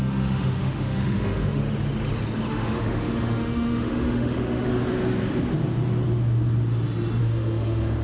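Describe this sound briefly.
Road traffic alongside: the engines of passing and idling cars and other vehicles, a loud deep hum whose pitch rises and falls as vehicles move.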